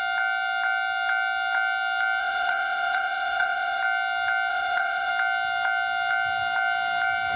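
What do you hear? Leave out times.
Japanese level-crossing alarm ringing a rapid, steady repeated ding.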